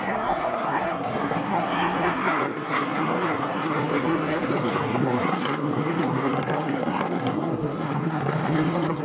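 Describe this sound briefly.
Avro Vulcan XH558's four Rolls-Royce Olympus turbojets running at a steady, loud level as the delta-wing bomber flies overhead.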